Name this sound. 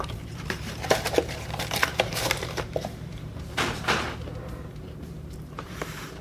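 paper wrapper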